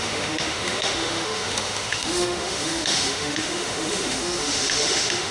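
Hand-pumped hydraulic cable cutter being worked, its pump giving a series of sharp, irregularly spaced clicks as the knife is driven up toward the steel wire rope with the release valve closed.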